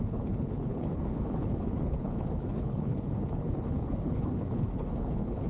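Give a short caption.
Steady wind rush and low rumble on an outside-mounted camera's microphone as a 4x4 drives along a dirt track.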